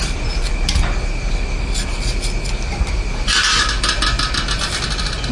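Kitchen cooking noises over a steady low rumble and a thin, steady high tone. There is a light knock near the start and another about half a second in, then about a second of rapid metallic rattling and scraping about three seconds in.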